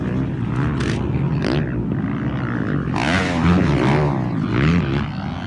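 Motocross bike engines revving, their pitch rising and falling, busiest about two and a half to three and a half seconds in.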